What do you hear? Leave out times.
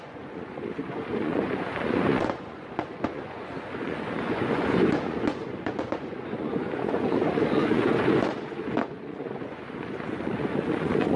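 Aerial firework shells bursting overhead.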